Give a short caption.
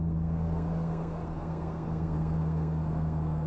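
Car engine heard from inside the cabin while lapping a race circuit.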